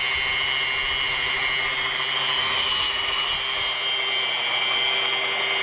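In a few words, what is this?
angle grinder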